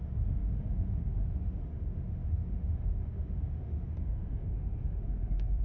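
Car driving along a country road, heard from inside the cabin: a steady low rumble of engine and road noise, with a couple of light clicks in the last two seconds.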